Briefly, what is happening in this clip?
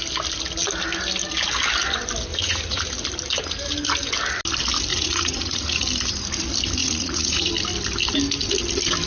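Water running from a tap, splashing and dripping over hands and into a terracotta bowl as cleaned fish are rinsed.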